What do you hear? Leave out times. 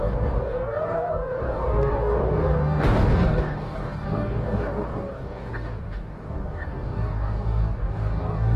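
Racing truck's turbo-diesel engine running hard, heard from inside the cab, its note rising and falling.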